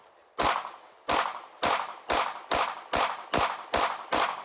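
Ten shots from a Sig P365 9mm compact pistol. They come slowly at first, then quicken to about two and a half a second, each with a short echo.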